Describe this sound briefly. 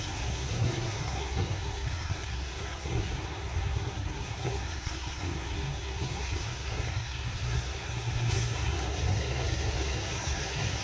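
Road noise inside a car cabin driving through rain on a wet highway: a steady low rumble of engine and tyres under the hiss of tyres on the wet road and rain on the car.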